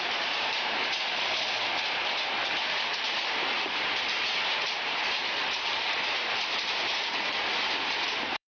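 Nut grading machine running: a steady, dense rattle of nuts rolling and bouncing over its sheet-metal grading screens. The sound drops out for a moment near the end.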